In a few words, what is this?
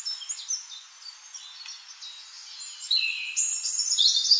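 birdsong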